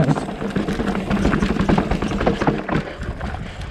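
Ibis Ripley 29er mountain bike rolling down a rocky dirt trail: tyres crunching over loose gravel and stones, with many quick rattles and knocks from the bike over the bumps, under a steady rumble of wind on the microphone.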